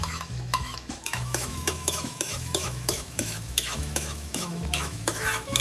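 Metal ladle scraping and knocking against a wok, about twice a second, as diced onion is stirred, with a light sizzle of the onion frying in oil.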